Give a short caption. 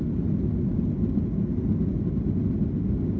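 Cabin noise of a Boeing 737-300 at takeoff power: a steady, deep roar from its CFM56 jet engines and the rushing air, carrying on from the takeoff roll into the climb.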